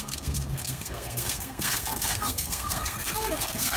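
Dogs playing rough on wood chips: scuffling and crunching under their paws, with a few short, high whining squeaks from about halfway.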